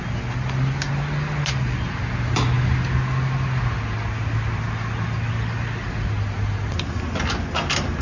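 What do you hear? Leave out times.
Goodman heat pump's outdoor unit running with a steady low hum, back in operation after its disconnected low-pressure switch connector was reconnected.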